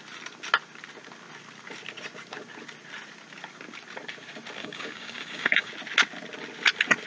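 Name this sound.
candy wrapper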